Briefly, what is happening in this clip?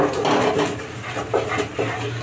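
Wooden spatula scraping and pushing thick, frying masala paste around a nonstick kadhai, in irregular strokes.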